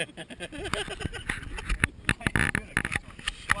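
People laughing, with a run of short knocks and rubbing from the camera being moved against an inflatable vinyl river tube.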